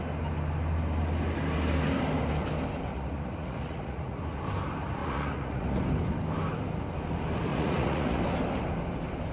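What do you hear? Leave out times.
Heavy truck's diesel engine running in low gear, heard from inside the cab: a steady low drone that shifts in pitch a few times, with several swells of road noise as oncoming trucks pass.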